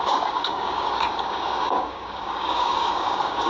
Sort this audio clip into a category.
Sound effects > Human sounds and actions